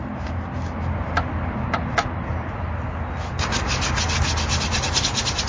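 The water pump mating surface on the engine block is being sanded by hand to clean off the old gasket residue. It is a scratchy rubbing that turns into quick, even back-and-forth strokes a little over halfway through.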